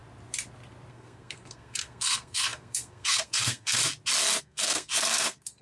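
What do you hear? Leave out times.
Cordless impact driver hammering in about ten short bursts, the later ones longer, as it runs down the flywheel nut on a Homelite Super XL chainsaw. The nut is being tightened because the flywheel had worked loose with its lock washer missing. A few faint tool clicks come before the bursts.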